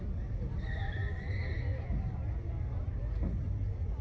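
Steady low outdoor rumble with faint voices in the background; about a second in, a high-pitched squeal holds for just over a second, its pitch rising slightly.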